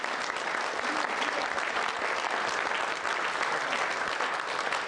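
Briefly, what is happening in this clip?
Audience applauding steadily, a dense clapping that holds at an even level throughout.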